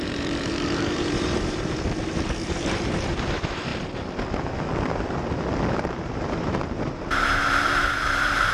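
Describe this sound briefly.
Small single-cylinder four-stroke pit bike engine under way, its pitch climbing in several separate pulls as the bike accelerates and changes gear. Wind buffets the helmet-mounted microphone underneath.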